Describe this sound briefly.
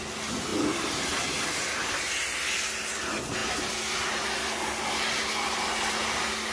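Pressure washer running, its lance spraying a high-pressure jet of water onto an engine: a loud, steady hiss of spray over the pump's steady hum.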